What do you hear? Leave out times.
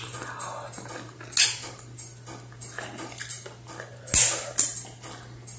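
Snow crab legs being snapped and picked apart by hand: a few sharp cracks and clicks of shell.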